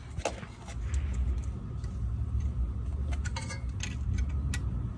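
A few scattered, irregular metallic clicks and ticks of a hand wrench working on a bolt, with a low steady hum underneath.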